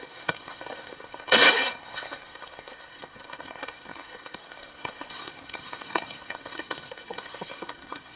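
Rain pattering steadily on the tent fabric, with many small ticks of drops. About a second in, a loud short metallic clang rings out as the frying pan is set down on the wood stove's metal top.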